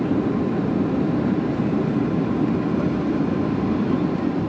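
Steady cabin noise inside a Boeing 737 on approach with flaps extended: the engines and rushing airflow make an even rumble and hiss, heard from a window seat over the wing.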